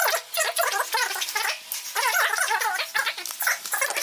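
A man's speech played fast-forward, sped up into high-pitched, garbled chatter.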